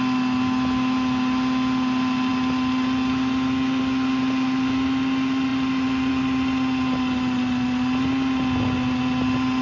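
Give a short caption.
Snowmobile engine running at speed under the rider.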